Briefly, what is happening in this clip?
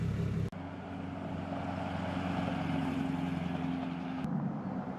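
Lifted pickup truck engines running, in several clips cut together.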